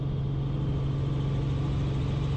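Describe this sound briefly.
Helicopter in flight: a steady, loud drone of its turbine engine and rotors, with a thin high whine on top.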